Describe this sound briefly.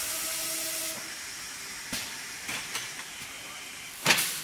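Robotic body-in-white work cell.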